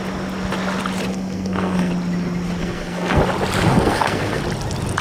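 A hooked bass thrashing and splashing at the water's surface, starting about three and a half seconds in and getting louder. Before it, a steady low hum stops just as the splashing begins.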